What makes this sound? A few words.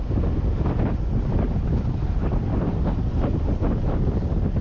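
wind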